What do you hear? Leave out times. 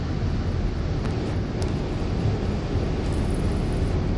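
Steady road noise inside a car's cabin at highway speed: a low rumble of tyres and engine.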